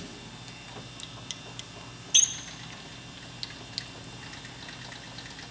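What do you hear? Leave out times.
Sharp metal clanks and knocks as tooling on a metal lathe is handled and changed over.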